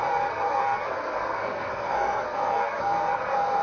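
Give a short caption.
The JAM LowFer beacon on 187 kHz comes through a DX-440 portable receiver as a Morse code tone, keyed slowly at about 5 words per minute, over a steady hiss of longwave static.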